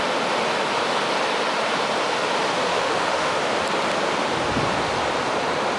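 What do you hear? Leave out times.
Ocean surf breaking and washing up a sand beach, a steady rushing noise.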